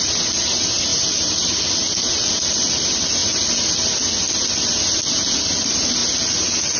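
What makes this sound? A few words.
frying pan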